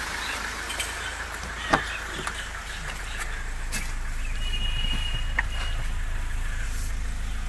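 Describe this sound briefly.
Mahindra Scorpio's engine idling steadily.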